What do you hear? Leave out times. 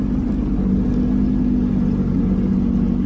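Personal watercraft engine running steadily, an even low drone that holds its pitch.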